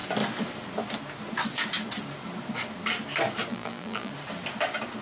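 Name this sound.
PVC pipe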